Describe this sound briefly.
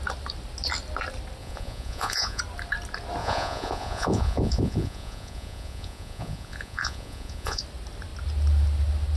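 A person eating seafood boil close to the microphone: chewing and biting, with scattered sharp clicks and crunches at irregular intervals.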